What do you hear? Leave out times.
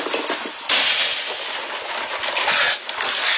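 A noisy commotion of clattering and crashing.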